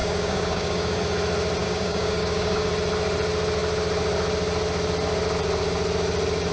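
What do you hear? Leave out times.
Small metal lathe running, turning down the journal of a hot-rolled steel model crankshaft held between centers.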